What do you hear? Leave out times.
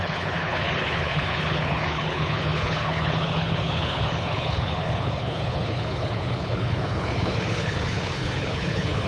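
Jet airliner's turbofan engines spooling up to takeoff thrust: a loud, steady rumble.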